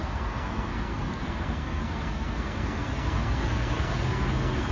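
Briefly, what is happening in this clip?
City road traffic: a steady stream of cars and vans driving past on a multi-lane street, a continuous rush of engine and tyre noise that swells a little as vehicles go by.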